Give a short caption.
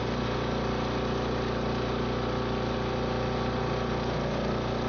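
A multi-blade shredder/grinder machine running steadily with a loud, even machine drone.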